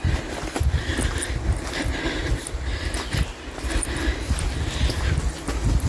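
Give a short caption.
Footsteps of hikers on a dirt and rock forest trail, irregular crunches and thuds with the low bumps of a hand-held camera carried while walking.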